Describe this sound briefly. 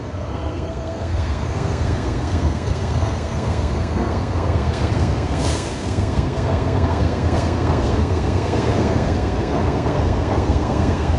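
R32 subway train pulling out of the station and picking up speed along the platform: a steady, loud rumble of wheels on rail.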